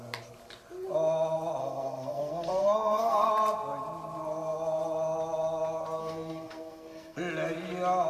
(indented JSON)
{
  "title": "Spanish Synagogue, jeruzalemska street",
  "date": "2000-10-07 13:50:00",
  "description": "Cantor of the Brno Jewish community Arnošt Neufeld sings service in the Spanish Synagogue in Prague",
  "latitude": "50.08",
  "longitude": "14.43",
  "altitude": "209",
  "timezone": "Europe/Prague"
}